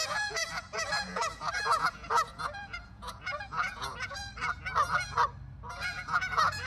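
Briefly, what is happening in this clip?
A flock of Canada geese honking in quick, repeated calls.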